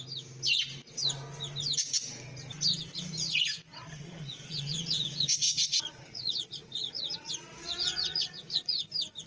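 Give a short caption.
Many small birds chirping rapidly in quick falling chirps, over a steady low hum.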